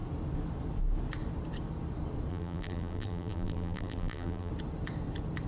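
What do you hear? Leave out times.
Small metal parts of a sewing machine foot pedal clicking and tapping as they are handled and fitted.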